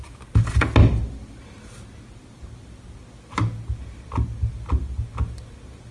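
Clear acrylic stamp block knocking down on paper and the craft table: two sharp knocks just under a second in, then a quick run of about five lighter taps from about three and a half seconds in.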